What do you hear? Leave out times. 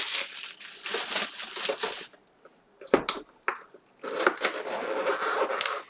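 Cellophane shrink-wrap being torn and crumpled off a trading-card box.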